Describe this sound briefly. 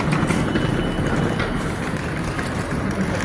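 Railway station concourse ambience: a steady rumbling wash of noise with a few faint clicks scattered through it.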